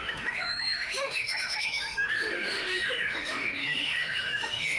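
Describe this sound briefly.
White-rumped shamas singing loudly at once: a dense, overlapping stream of rapid whistles, trills and harsh chattering notes.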